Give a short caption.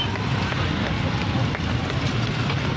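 Motorcycles riding past one after another, their engines running steadily, with voices in the background.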